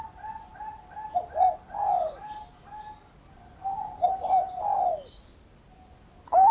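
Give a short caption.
Bangkok-type zebra dove (perkutut) cooing in repeated bouts of quick staccato coos.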